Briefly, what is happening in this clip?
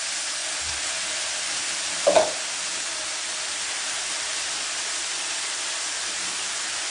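Marinated steak sizzling on a Korean barbecue grill pan over a portable burner.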